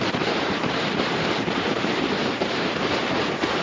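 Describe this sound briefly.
Steady rushing wind noise on the camcorder microphone aboard a boat, mixed with the sound of water.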